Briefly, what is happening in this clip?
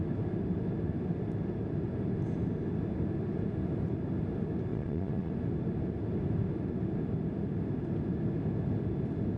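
Steady jet engine and airflow noise inside the cabin of a Boeing 767-300 airliner on final approach: an even low rumble with faint steady whine tones above it.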